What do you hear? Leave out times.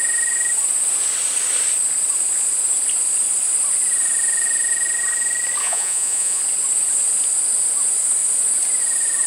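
Steady high-pitched drone of insects.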